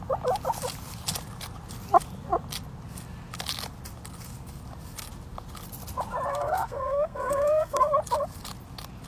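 Backyard hens clucking and making short calls in a few brief bursts, with a longer run of overlapping calls near the end. Sharp clicks throughout as their beaks peck at and tear a lettuce leaf.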